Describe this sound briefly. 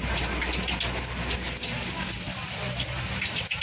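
Hot oil sizzling steadily in a wok as battered tofu stuffed with bamboo shoots deep-fries, with a steady low rumble underneath.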